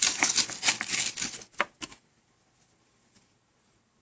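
Cardboard sleeve and clear plastic packaging crackling and rustling as they are pulled apart by hand, for about two seconds, then a couple of clicks and near silence.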